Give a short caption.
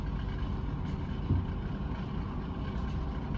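Steady low background rumble with a faint hum.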